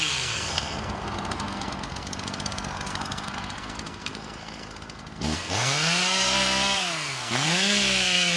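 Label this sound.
chainsaw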